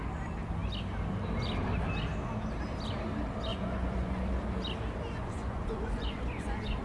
Aareschwimmer.innen, Ausstieg aus dem Fluss im Marzilibad, Temperatur der Aare 16 Grad, Aussentemperatur 21 Grad, Es ist so kalt, dass die Arme und Beine nicht mehr spürbar sind